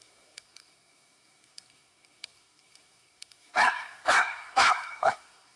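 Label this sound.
dog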